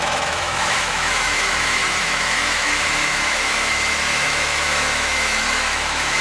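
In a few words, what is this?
sewing machine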